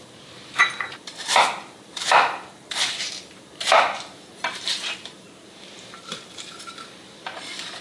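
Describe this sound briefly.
Kitchen knife cutting watermelon against a cutting board.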